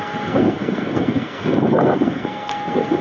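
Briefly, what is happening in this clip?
Breeze rushing over the microphone on an open boardwalk, swelling in gusts.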